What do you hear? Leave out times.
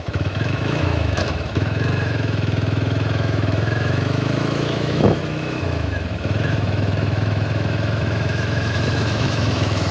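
Motorcycle engine running under way, its pitch shifting a few times with throttle and gear changes, over wind and tyre noise on a wet road.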